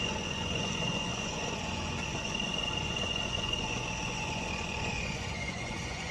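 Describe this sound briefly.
Food processor motor running at full speed with a high, steady whine while it mixes vital wheat gluten into a lentil paste.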